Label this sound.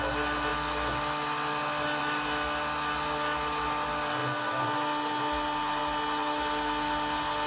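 CNC mill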